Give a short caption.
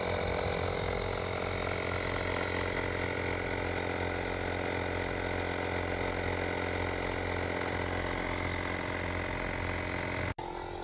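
A portable 12-volt tire inflator's compressor running at a steady pitch.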